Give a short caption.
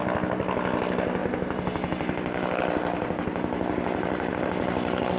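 Firefighting helicopter approaching.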